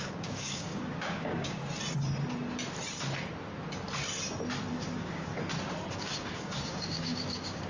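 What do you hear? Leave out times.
Machete chopping coconuts: irregular sharp knocks and clatter.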